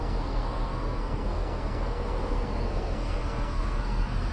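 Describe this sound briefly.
City street traffic.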